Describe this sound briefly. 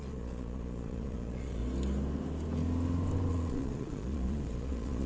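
Car engine and road noise inside the cabin while driving, a steady low drone that slowly rises and falls in pitch.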